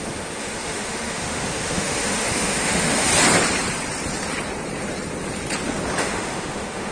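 Ocean surf washing and breaking, a steady rush of water that swells to its loudest about three and a half seconds in.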